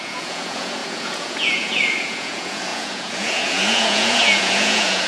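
A motor vehicle engine passing, its pitch wavering as it swells to loudest near the end. Several short bird chirps, each falling in pitch and ending on a brief held note, sound over it.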